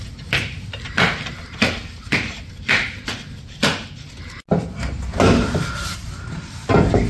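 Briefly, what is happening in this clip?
Irregular knocks and clunks of hand tools and parts being handled during work on a car.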